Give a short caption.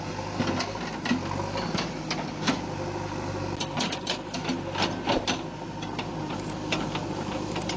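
JCB 3DX backhoe loader's diesel engine running steadily while the backhoe bucket digs and drags soil and stones, with frequent sharp clanks and knocks from the bucket and its linkage.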